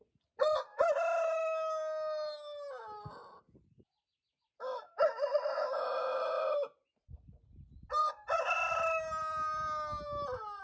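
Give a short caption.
Roosters crowing, five long crows each ending in a falling note.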